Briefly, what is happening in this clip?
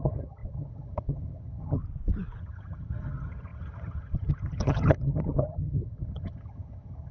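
Muffled water sloshing and gurgling against a camera held underwater in a river, with scattered knocks and bumps as it moves.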